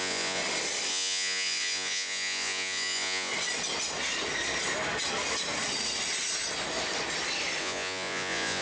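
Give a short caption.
Loaded autorack cars of a BNSF freight train rolling past on a curve: steady rumble and clatter of steel wheels on rail, with high-pitched wheel flange squeal that comes and goes.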